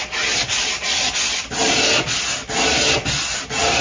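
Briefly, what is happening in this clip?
Hand sanding of a surfboard's fiberglass around the fin boxes with P400 sandpaper on a sanding block, in quick back-and-forth strokes.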